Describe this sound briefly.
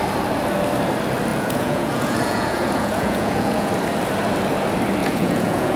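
Steady, even rushing background noise of a large indoor mall concourse.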